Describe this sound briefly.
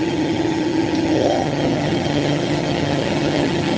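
ITECH 260S spiral-cutter planer thicknesser and a dust extractor running together, idling without cutting: a steady machine hum with a few constant tones through it.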